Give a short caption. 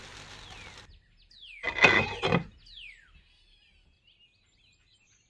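Semolina (rava) batter poured into hot oil in a nonstick frying pan.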